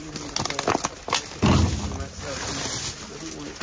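Plastic produce bags crinkling and rustling as a gloved hand digs through bagged fruit, in a few sharp rustles with one loud crunch of plastic about one and a half seconds in. A voice murmurs in the background partway through.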